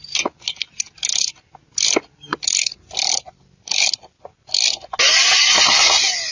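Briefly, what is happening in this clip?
Workshop tool noises: a run of short scraping, rasping strokes at uneven intervals.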